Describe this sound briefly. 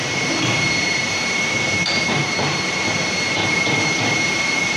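Plastic injection molding machine running through a molding cycle with a 12-cavity spoon mold: a steady machine hum and hiss with a thin high whine throughout, broken by a few short clunks and clicks as the mold clamps and the machine works.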